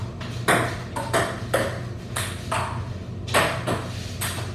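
Table-tennis ball clicking back and forth off paddles and the table in a rally, about two sharp hits a second at an uneven pace.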